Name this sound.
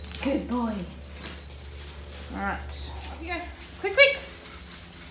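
dog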